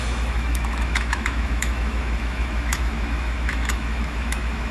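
Scattered, irregular light clicks of a hex Allen key working the hold-down bolts on a Wiwa 6:1 water pump's upper (air) end, each bolt turned about half a turn to draw it down evenly, over a low steady hum.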